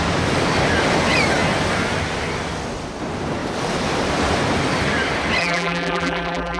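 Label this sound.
ocean waves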